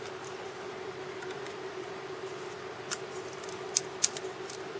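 A faint steady hum with a few small sharp clicks, the clearest about three and four seconds in, from the COB LED lamp and its power cord being handled.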